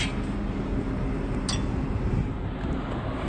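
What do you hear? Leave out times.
Heavy diesel engine idling steadily.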